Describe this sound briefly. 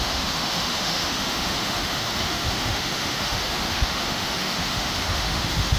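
Small woodland stream trickling and splashing over stones and fallen branches: a steady, even rush of flowing water.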